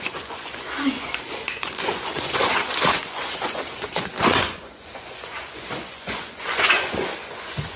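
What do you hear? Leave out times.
Phone handling noise: rustling of a handbag and coat with a string of small clicks and knocks.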